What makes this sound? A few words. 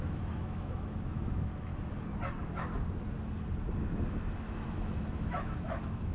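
dog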